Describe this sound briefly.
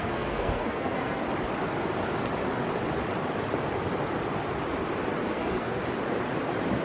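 Shallow creek running over rocks beneath a footbridge: a steady rushing of water.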